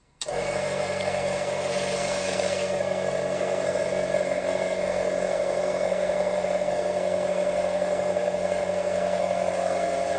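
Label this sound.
air compressor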